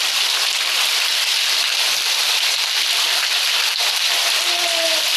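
Heavy rain falling in a steady hiss, with runoff pouring from a roof drainpipe and dripping off the roof edges.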